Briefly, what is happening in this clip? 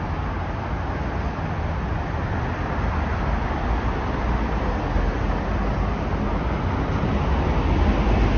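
Street traffic.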